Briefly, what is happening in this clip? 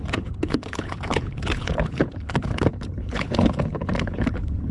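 Rapid, irregular knocks and crackles from a fish and tackle being handled on a plastic sit-on-top kayak, over a steady low rumble of wind and water.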